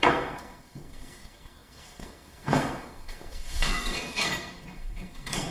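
A steel Snowtracker carbide runner clattering and scraping against a plastic Ski-Doo Pilot 5.7 ski as it is set in place and its bolts are pushed through the drilled holes. The sound comes in several short separate bursts with a faint metallic ring.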